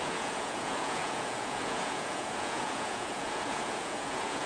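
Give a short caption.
Concept2 SkiErg's fan flywheel spinning fast under hard double-pole pulls: a steady rushing whoosh of air with a faint hum.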